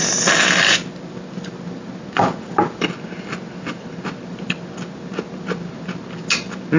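Aerosol whipped cream can spraying with a loud hiss that cuts off about half a second in. A few sharp clicks follow, then a short, low murmur from a voice near the end.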